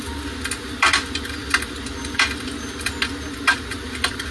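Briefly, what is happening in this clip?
Sporadic light clicks and taps of hands handling small items on a counter, about a dozen at irregular intervals, over a steady low hum.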